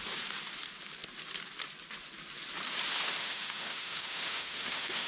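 Dry dead branches and brushwood rustling and crackling as they are gathered into an armful and lifted, with scattered sharp snaps of twigs.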